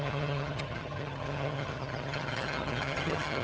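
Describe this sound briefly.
Class 121 diesel railcar's underfloor diesel engines idling steadily.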